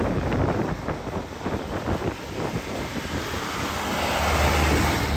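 Two HMT 5911 tractors' diesel engines chugging as they drive along the road, growing louder as they come close about four and a half seconds in, with wind on the microphone.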